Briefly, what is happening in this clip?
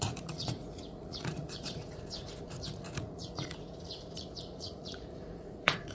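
Metal tweezers scraping and picking at an abalone shell: a run of small clicks and scratches.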